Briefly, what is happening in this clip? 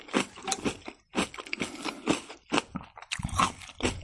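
Close-miked chewing of a mouthful of napa-cabbage kimchi.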